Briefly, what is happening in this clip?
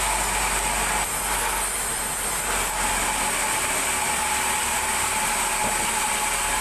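Large vertical band saw running with a steady high whine as its blade cuts lengthwise through wooden planks, which are being resawn into pallet stock.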